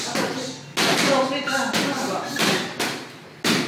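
Boxing gloves smacking against an opponent's gloves, arms and headgear in sparring: a series of about six sharp slaps, the loudest about a second in and near the end, each with a short room echo.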